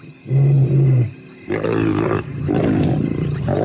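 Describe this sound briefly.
Lions growling and snarling in a face-off between two males and a cornered young lioness.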